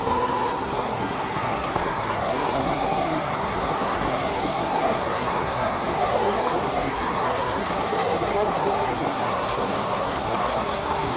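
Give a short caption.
Waterfall pouring into a creek pool: a steady, loud rush of falling water that does not change.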